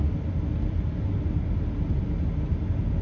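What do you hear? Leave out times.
A car driving along: the steady low rumble of engine and tyre noise, heard from inside the cabin.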